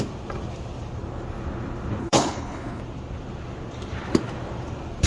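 Two gunshots on an outdoor range, about three seconds apart, each followed by a short echo, with a couple of sharp clicks in between.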